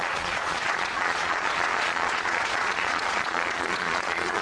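Audience applauding: a dense, steady round of clapping from a large seated crowd.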